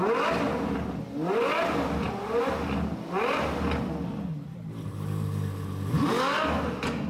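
Ferrari F12's 6.3-litre V12 revved while stationary: about five quick throttle blips, each a sharp rise and fall in pitch over the idle. The longest and highest is about six seconds in.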